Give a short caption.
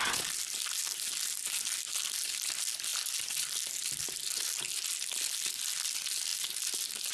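Clear plastic sheet crinkling and crackling as hands handle and press it, close to the microphone. A few light clicks come first.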